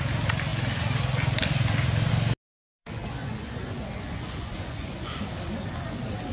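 Outdoor ambience dominated, after a sudden brief drop-out about two and a half seconds in, by a steady high-pitched drone of insects. Before the drop-out there is a low hum with one sharp click.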